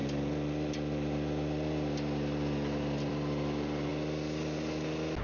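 Can-Am Maverick X3's turbocharged three-cylinder engine running steadily at low speed after a short rise in pitch, with a few faint ticks. The engine sound cuts off abruptly near the end.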